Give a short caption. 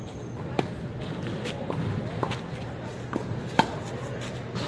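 Tennis balls struck back and forth on a clay court.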